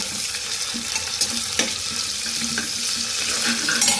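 Sliced onions sizzling in hot oil in a pressure cooker, stirred with a ladle that scrapes and clicks against the pot a few times.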